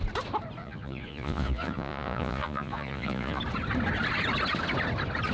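A crowded flock of hens and young chickens clucking together at close range, with wings flapping as the birds scramble around a waterer.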